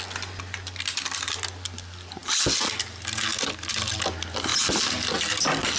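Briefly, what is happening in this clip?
Metal-wheeled Beyblade spinning tops clicking and clattering against each other and the clear plastic stadium.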